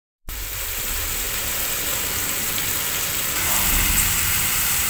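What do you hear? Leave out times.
Chopped onions sizzling in hot fat in an earthenware pan.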